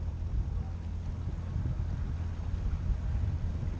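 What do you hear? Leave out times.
Steady low rumble of a motor cruiser under way on a river.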